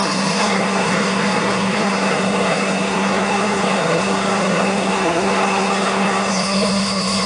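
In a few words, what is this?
milling machine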